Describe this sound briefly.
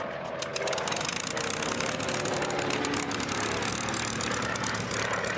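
Twin Pratt & Whitney R-985 radial engines and propellers of a Beechcraft C-45 Expeditor on a low flyby.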